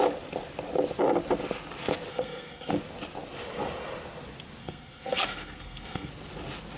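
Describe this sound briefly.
Close handling noises of fingers working the small armature of a Hornby Dublo locomotive motor while testing it with a meter.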